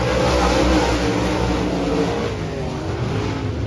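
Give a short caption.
A pack of UMP DIRTcar modified race cars racing on a dirt oval, several V8 engines running hard and overlapping.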